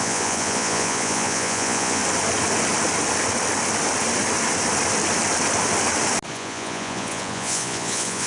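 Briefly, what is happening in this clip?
Small mountain stream running over rocks, a steady rush of water.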